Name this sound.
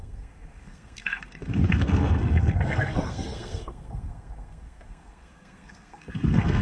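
scuba regulator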